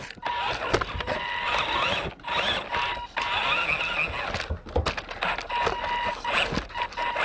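Electric motor and gears of a 1/24-scale Redcat Racing SumoRC mini monster truck whirring and rattling in repeated bursts with brief stops, heard up close from a camera strapped to its roof; a steady whine comes and goes with the driving.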